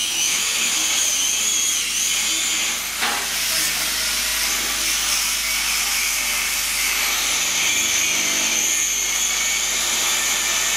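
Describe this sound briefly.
Angle grinder running under load, cutting welded-on steel studs off a steel centerboard.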